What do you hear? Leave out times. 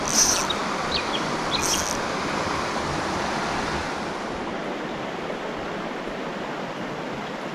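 Shallow creek water running over stones.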